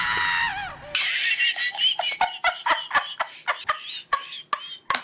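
A high-pitched drawn-out shriek, then a quick run of high giggling laughter, about four bursts a second.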